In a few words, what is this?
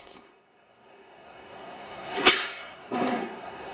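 knock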